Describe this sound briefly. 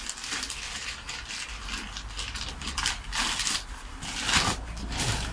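Gloved hands scraping and crunching through soil and stony rubble in a fence-post hole.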